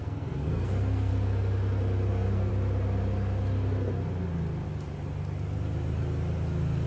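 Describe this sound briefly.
Vehicle engine running, heard from inside the cabin while driving.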